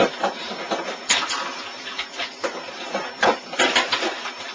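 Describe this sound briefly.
Things on a desk being shoved aside and clattering, a handful of sharp knocks with rustling between them, as a computer keyboard is pushed into place.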